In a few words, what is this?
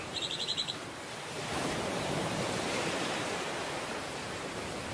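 ocean surf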